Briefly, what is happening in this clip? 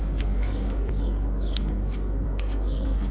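Scissors snipping glitter paper, and paper crinkling and rustling as paper nail cones are handled.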